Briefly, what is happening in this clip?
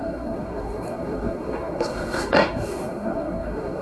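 Hands mixing flour and water into bread dough in a glass bowl: faint soft scuffing and rubbing.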